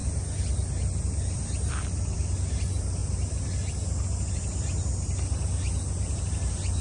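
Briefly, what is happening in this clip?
Cicadas buzzing steadily in the garden trees in a dense summer chorus.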